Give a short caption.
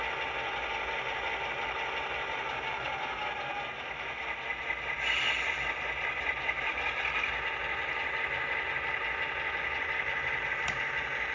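HO scale model diesel locomotive's sound decoder playing a diesel engine running steadily through its small onboard speaker, with rattling as the locomotive moves with its boxcars.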